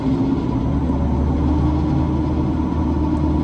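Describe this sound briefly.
A 2004 Neoplan electric trolleybus in motion, heard from inside: the whine of its electric drive over a steady road rumble.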